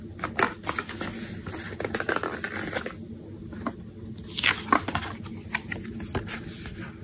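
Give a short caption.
Tarot cards being handled and flipped.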